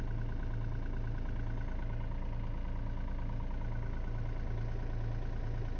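Mini digger's diesel engine running steadily with an even low pulsing, while the boom is swung round on its hydraulic swing ram.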